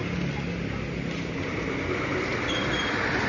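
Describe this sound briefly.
Steady road traffic noise.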